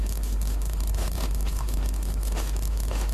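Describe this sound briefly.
Close-miked eating sounds: chewing rice and chicken curry.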